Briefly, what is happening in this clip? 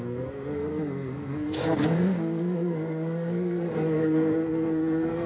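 Can-Am Maverick X3's turbocharged three-cylinder engine revving up and down as it is driven hard, heard from inside the cab.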